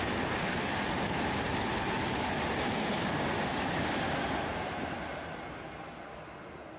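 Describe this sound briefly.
ICE 3 high-speed electric train passing through at speed.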